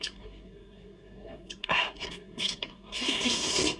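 Close-miked eating sounds: chewing and biting into braised goat-head meat, with a few sharp crunchy bites about two seconds in. A rasping, gnawing stretch follows near the end as meat is torn from the bone with the teeth.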